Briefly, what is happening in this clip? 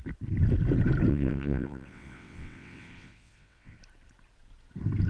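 Underwater sound of a snorkeler swimming, heard through the camera's waterproof housing.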